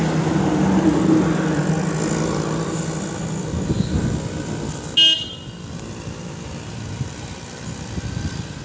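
A heavy truck's engine passing close, loudest about a second in and fading away. A vehicle horn gives one short toot about five seconds in, then lighter road traffic.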